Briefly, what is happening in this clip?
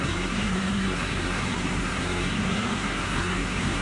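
Kubota B2261 compact tractor's three-cylinder diesel engine running steadily while working in the mud.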